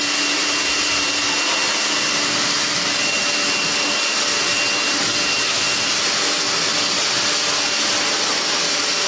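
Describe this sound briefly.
Kärcher electric pressure washer running steadily, its high-pressure water jet spraying and rinsing a motorcycle.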